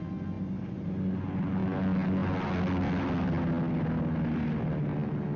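Propeller aircraft engines droning steadily, swelling louder a second or two in.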